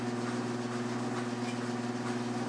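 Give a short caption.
Metal lathe motor starting up and running steadily with a hum as bronze stock spins in the chuck.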